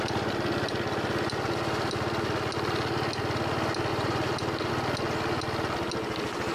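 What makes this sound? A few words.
stream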